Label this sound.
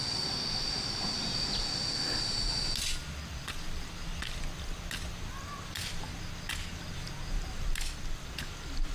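chopping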